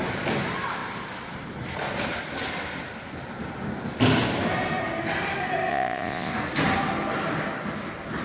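Ice hockey play close by: puck, sticks and players knocking against the boards and ice in a string of sharp thumps, the loudest about four seconds in, over the rink's background noise.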